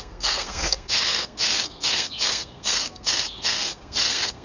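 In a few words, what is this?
spray can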